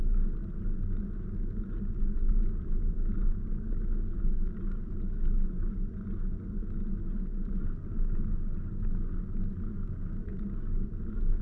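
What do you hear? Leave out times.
Steady rumble and hum of a vehicle being ridden along a wet paved footpath.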